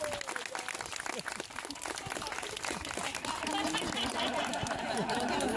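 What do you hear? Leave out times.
Wedding guests clapping and cheering.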